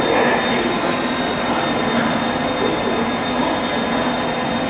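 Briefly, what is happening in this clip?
London Underground D Stock train at a platform, its equipment giving a steady hum over an even rushing noise.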